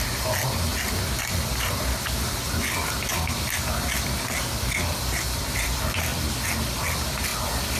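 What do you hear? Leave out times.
Black pepper being ground from a pepper grinder onto scallops.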